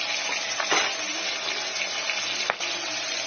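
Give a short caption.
Fish pieces frying in hot oil in a kadai: a steady sizzling hiss, with a few small pops scattered through it.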